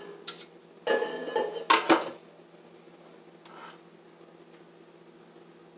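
A spoon scraping and knocking against a stainless-steel mixing bowl while batter is scooped out: a few light clicks, a scrape, then the loudest sharp knocks about one and a half seconds in, and a faint scrape near the middle.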